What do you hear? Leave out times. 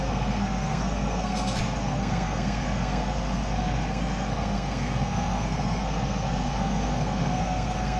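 Steady background machine noise with a low hum runs unbroken.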